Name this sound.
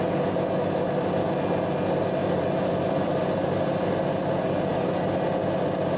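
milling machine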